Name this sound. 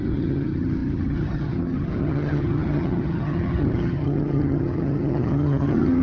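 dirt bike engine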